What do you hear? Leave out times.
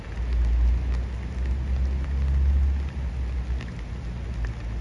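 Rain hissing steadily.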